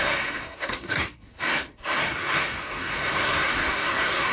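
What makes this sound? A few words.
cordless drill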